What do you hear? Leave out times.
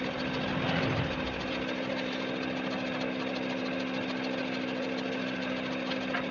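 Handheld electric carving tool running steadily as it hollows the bowl of a wooden spoon: an even motor hum, with a few light ticks now and then.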